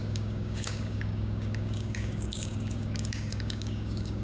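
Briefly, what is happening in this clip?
Irregular small clicks and scrapes of a plastic pry pick working under a smartphone battery held down by double-sided tape.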